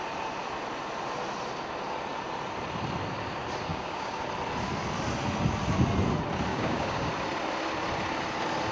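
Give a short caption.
Diesel engine of an FDNY tower ladder fire truck running as the rig manoeuvres, with three louder surges of engine revving and a reversing alarm beeping.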